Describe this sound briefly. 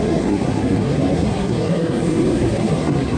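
ET2M electric commuter train arriving at a platform and slowing to a stop, its wheels running on the rails.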